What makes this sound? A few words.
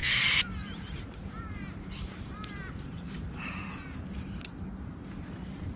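bird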